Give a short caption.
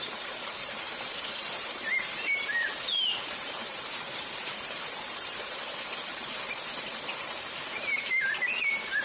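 Steady rushing of a waterfall.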